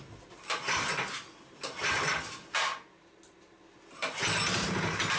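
Small single-cylinder Predator go-kart engine being pull-started: several rope pulls in a row, each cranking it over briefly. The last, longest pull comes about four and a half seconds in, and the engine does not settle into running.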